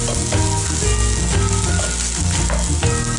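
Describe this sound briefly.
Garlic, shallots and halved cherry tomatoes sizzling steadily in hot olive oil in a frying pan, stirred with a wooden spatula.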